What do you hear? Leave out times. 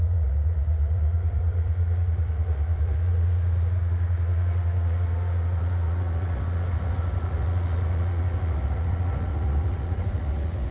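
NYS&W freight train going up a grade over a steel bridge.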